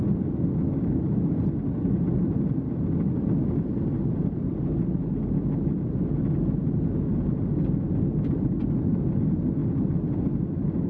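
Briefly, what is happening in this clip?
Steady cabin roar of an Airbus A321neo in flight, heard from a window seat: the drone of its Pratt & Whitney geared turbofan engines mixed with airflow over the fuselage, a deep even rumble with a faint steady hum on top.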